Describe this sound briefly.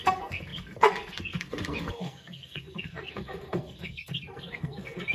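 Young chickens clucking and cheeping as they feed, with many short calls throughout.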